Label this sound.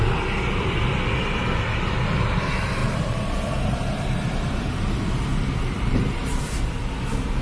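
car interior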